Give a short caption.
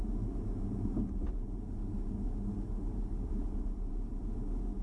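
Steady low rumble of a car driving slowly, tyre and engine noise heard from inside the cabin.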